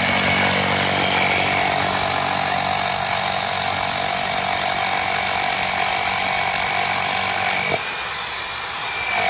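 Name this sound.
rotary hammer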